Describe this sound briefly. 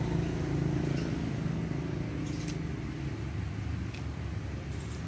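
Steady low drone of an engine running in the background.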